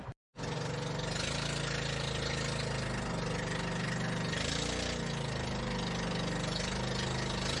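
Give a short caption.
Motorised outrigger boat's engine running steadily under way.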